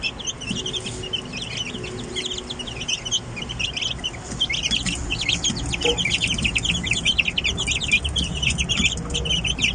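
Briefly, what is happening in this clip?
Aseel chicks peeping continuously in a dense, high-pitched chorus as they feed, with low clucking from the Aseel hen beneath it.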